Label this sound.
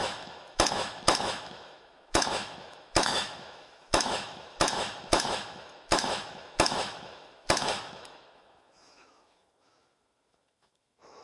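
rifle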